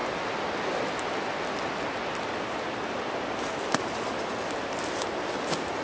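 Steady outdoor hiss with a few sharp clicks, the loudest about four seconds in.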